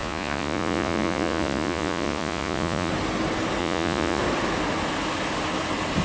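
Steady mechanical hum and hiss with a faint held tone running through it, and one short knock about six seconds in.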